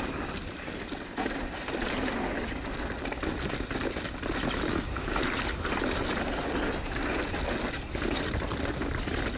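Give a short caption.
Mountain bike ridden fast down a dirt trail: a continuous low rumble of wind on the microphone and tyres on dirt, with frequent knocks and rattles from the bike as it hits bumps and roots.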